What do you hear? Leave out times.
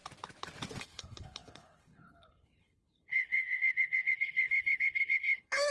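Game chickens calling.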